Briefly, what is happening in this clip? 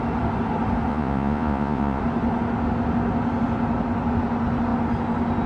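FS E.402B electric locomotive humming steadily at the head of an Intercity train, with a low held tone under the noise of its auxiliary equipment.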